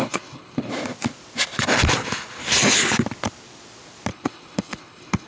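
Handling noise of a handheld recording device being moved about: scattered clicks and short rustles, with one loud knock a little over one and a half seconds in.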